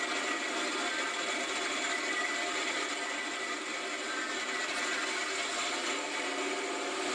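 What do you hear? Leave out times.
4x4 mud race truck's engine running hard at high revs, heard from inside the roll-caged cab, its pitch rising and falling as the throttle works.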